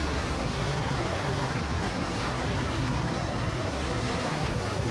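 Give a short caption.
Large motor yacht passing on open water: a steady low engine drone under a continuous rush of wake water and wind.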